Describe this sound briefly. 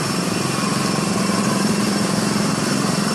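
Steady drone of a small engine running, with no break, and faint high steady tones above it.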